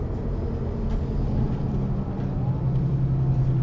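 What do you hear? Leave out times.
Setra S 415 NF low-floor city bus's diesel engine running, a steady low drone that rises and falls in pitch, with a few short clicks and knocks.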